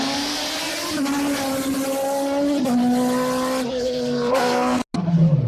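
Sports-prototype race car engine at full throttle on a hillclimb, held at high revs with brief dips in pitch at the gear changes. The sound cuts off abruptly about four and a half seconds in, then a lower engine note takes over.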